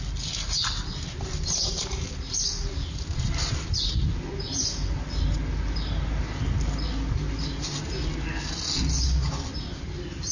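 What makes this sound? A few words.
kitten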